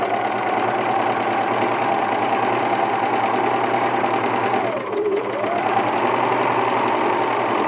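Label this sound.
overlock machine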